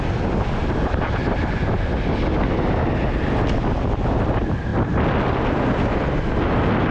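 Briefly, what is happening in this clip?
Onboard sound of a go-kart at speed on an indoor track: wind buffeting the kart-mounted microphone over steady drivetrain and tyre noise.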